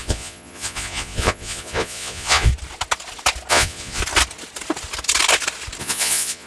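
Scissors cutting packing tape on bubble-wrapped bundles of comics, then the bubble wrap crinkling and rustling as the bundles are pulled apart. Irregular clicks and crackles, with a few louder rustles about 2.5, 3.5 and 5.5 seconds in.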